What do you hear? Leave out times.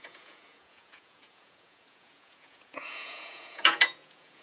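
Hand wrench and pry bar clicking and clinking against metal at irregular intervals, with a few short scraping stretches, as a belt-tensioning bolt is tightened while the pry bar holds the belt tight.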